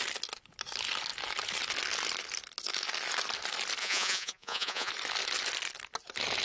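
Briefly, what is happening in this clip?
Snails in their shells cooking in a wok, a loud crackling sizzle and bubble in several stretches broken by sudden cuts.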